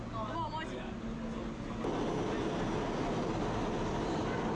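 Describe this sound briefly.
New York City subway train running through the station.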